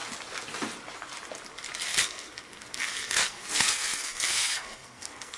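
Gift wrapping being crinkled and torn by hand as a small present is unwrapped: a few short rustles and rips, the busiest run a little after halfway.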